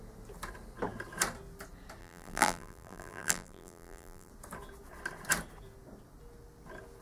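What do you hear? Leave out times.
Homemade pendulum clock built from clothes pegs and scrap, running.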